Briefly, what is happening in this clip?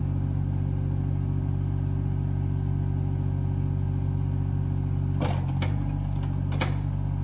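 John Deere 26G mini excavator's diesel engine running steadily, with a few sharp clunks now and then.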